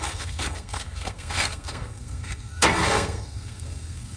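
Metal tongs clicking and scraping against the grill grate of a hot dog cart while food is turned, in a run of short knocks, with one sharper clack about three seconds in.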